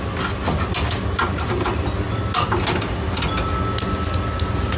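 A few light, scattered clicks and taps over a low steady hum, about four in all: a small screw and a screwdriver being handled and set down.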